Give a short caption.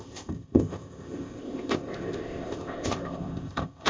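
Metal Bott van drawer, fitted with a plywood lid, sliding along its runners and being pushed shut.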